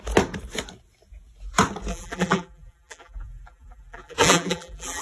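VHS tapes being handled: sharp clicks and knocks of plastic cassettes and cardboard sleeves, a few single ones, then several close together near the end.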